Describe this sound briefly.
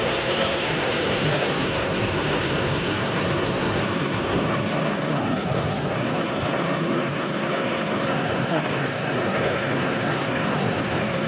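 Boeing 737-800's twin CFM56-7B turbofans at taxi power.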